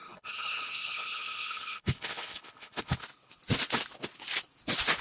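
Irregular crunching and rustling of dry plant matter, starting about one and a half seconds in, after a steady high hiss.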